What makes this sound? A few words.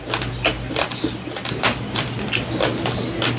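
rice chewing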